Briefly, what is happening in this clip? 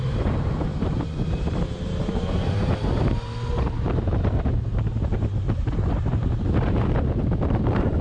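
Yamaha Tracer 900's inline three-cylinder engine running under way, its pitch rising and falling with the throttle through the bends, with wind buffeting the microphone.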